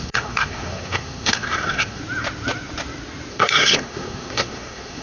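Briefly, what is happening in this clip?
Kitchenware clinking and knocking, with irregular sharp strikes of utensils against dishes and pots, some in quick runs, over a faint steady hum.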